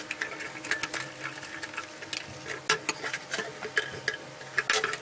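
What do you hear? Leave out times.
Metal lamp parts and cable being handled on a wooden workbench during reassembly: scattered light taps and rustling, with a few sharp clicks.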